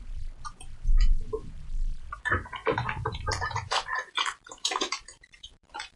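Trading cards being handled and set down on a card mat: a soft bump about a second in, then a few seconds of quick clicks and rustles of card and plastic that thin out and stop near the end.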